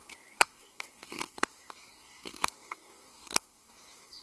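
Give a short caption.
A blade cutting dry wood for a tent peg.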